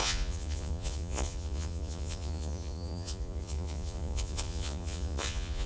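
Wood fire crackling, with irregular snaps and pops over a low steady rumble. The sharpest pops come about a quarter second in, about one and a half seconds in, and near the end.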